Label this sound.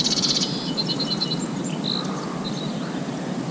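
animal call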